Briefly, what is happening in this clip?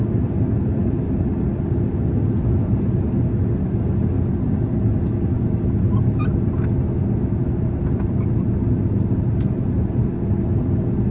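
Airliner cabin noise: the steady rumble of the jet engines and rushing air heard from a passenger seat, with a constant low hum.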